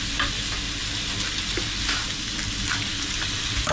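Chicken and mixed vegetables sizzling steadily in a hot nonstick wok as they fry in oil, with a few sharp clicks and one louder knock near the end.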